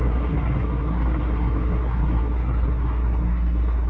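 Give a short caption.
Dodge Charger Scat Pack's 392 (6.4-litre) HEMI V8 idling steadily through an exhaust with the mid-mufflers deleted.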